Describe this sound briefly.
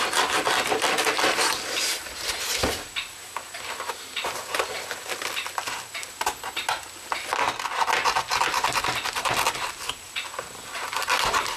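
A knife blade sawing and slicing through the upper of a Nike LeBron high-top sneaker: repeated scraping cutting strokes mixed with many sharp clicks and ticks.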